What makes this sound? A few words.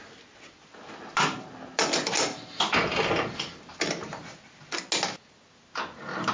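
lathe tool post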